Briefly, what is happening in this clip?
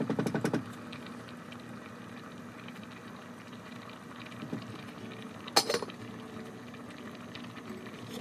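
Saucepan of black sweet rice boiling on a gas burner.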